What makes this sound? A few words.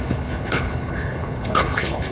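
pickleball paddle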